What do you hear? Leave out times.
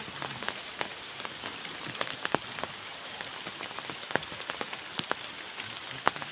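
Rain falling, with irregular sharp drops tapping close by over an even hiss.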